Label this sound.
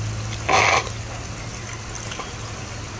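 rumble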